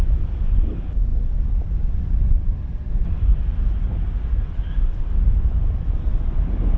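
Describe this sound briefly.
Steady low rumble of outdoor city ambience picked up by a live webcam microphone, with faint indistinct voices.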